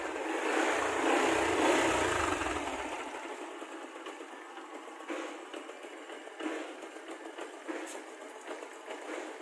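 Motorcycle engine running, stopping abruptly about three and a half seconds in; after that a quieter hiss with scattered sharp clicks.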